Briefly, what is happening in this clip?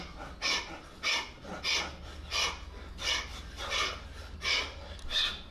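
Hard, rhythmic breathing of two boxers shadow boxing flat out with light dumbbells.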